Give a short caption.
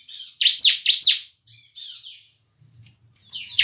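Caged bar-winged prinia (ciblek) singing.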